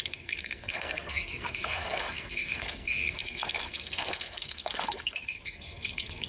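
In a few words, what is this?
insects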